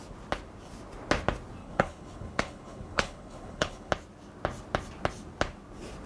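Chalk striking a chalkboard as Chinese characters are written stroke by stroke: a series of sharp clicks, about two a second, each stroke landing with a tap.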